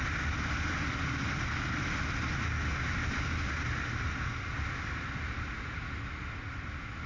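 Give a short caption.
Honda CBR919RR Fireblade's inline-four engine running hard at track speed, mixed with heavy wind rush on the microphone.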